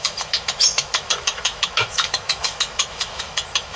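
A kinkajou smacking its mouth while it eats: a fast run of sharp, wet clicks, about seven a second, with one louder click about halfway through.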